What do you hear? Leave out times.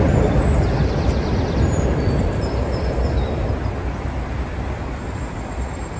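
A train crossing a high bridge overhead.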